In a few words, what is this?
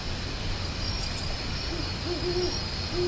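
bird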